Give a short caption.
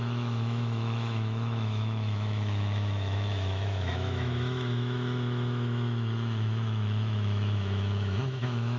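Ford TW-25 tractor's diesel engine at full throttle under a heavy pulling load, a loud, steady drone whose pitch sags slowly as the sled drags it down.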